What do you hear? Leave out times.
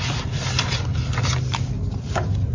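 Paper banknotes and a plastic zippered binder pouch being handled: soft rustling with a few small clicks, over a low steady hum.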